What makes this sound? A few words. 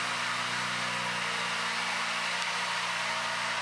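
motorcycle engine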